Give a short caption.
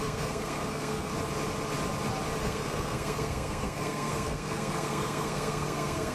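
Industrial machinery running steadily: a constant hum with several steady tones.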